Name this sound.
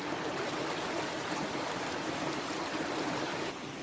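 stream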